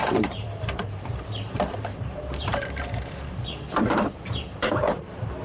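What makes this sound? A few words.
sewing machine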